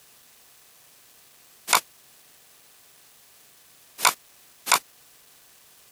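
Three computer mouse clicks: one about one and a half seconds in, then two about half a second apart a little later, with silence between.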